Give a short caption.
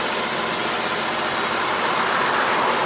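Farm tractor engine running steadily while it pulls a rotary harrow through a flooded rice paddy. A few brief swells of rushing noise rise and fall over the drone.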